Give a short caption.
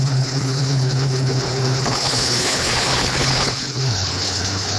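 Diesel racing truck launching down a drag strip at full throttle.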